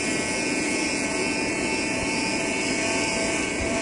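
Small DC motor of a homemade pen-style electric screwdriver running steadily, turning a precision bit in a tiny phone screw: an even whine over a hiss. A lower tone joins about halfway through.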